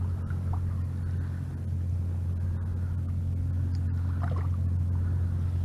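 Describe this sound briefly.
A steady low hum runs throughout under a faint even hiss, with a few brief faint higher sounds.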